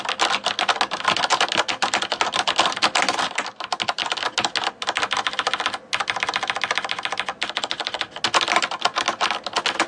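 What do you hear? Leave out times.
Fast typing on a Corsair Strafe mechanical keyboard with Cherry MX Red linear switches: a dense, quick run of key clacks with a few short pauses.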